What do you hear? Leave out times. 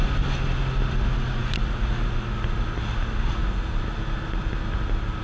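Porsche 997 Carrera S's 3.8-litre flat-six heard from inside the cabin while driving, over steady tyre and road rumble.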